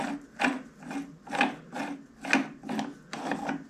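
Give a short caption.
A threaded metal nut being screwed on by hand in a 5C index head.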